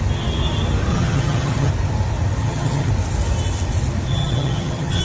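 Steady low rumble of road traffic, with a few faint, short high-pitched squeaks.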